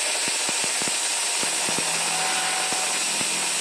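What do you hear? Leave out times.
Star SR20 sliding-head CNC lathe running, turning a brass banjo fitting dry with the coolant off and speeds slowed.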